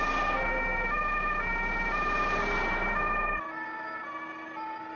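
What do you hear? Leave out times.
Two-tone emergency-vehicle siren alternating steadily between a high and a low note.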